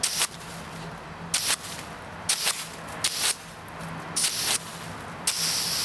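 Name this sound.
water jet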